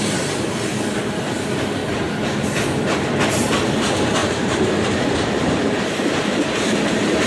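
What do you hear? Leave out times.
Freight train's tank cars and boxcars rolling past: a steady rumble of steel wheels on rail, with irregular clicks and clanks as the wheels cross rail joints.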